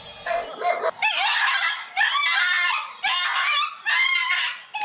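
An animal crying out in about four short, high-pitched calls that bend in pitch, following a brief noisy rustle at the start.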